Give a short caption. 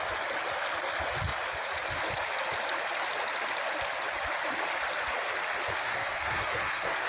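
Shallow mountain stream flowing over a stony bed.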